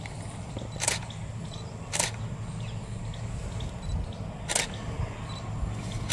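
Four short, sharp clicks, spaced one to two and a half seconds apart, over a steady low hum.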